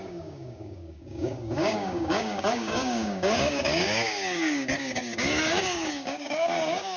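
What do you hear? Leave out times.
Motorcycle engine being ridden.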